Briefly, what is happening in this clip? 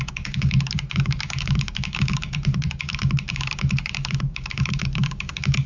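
Fast, continuous typing on a Jalter60 60% custom mechanical keyboard, top-mounted with an aluminium plate and no foam, fitted with stock, unlubed KNC Keys Green Jacket tactile switches and NicePBT keycaps.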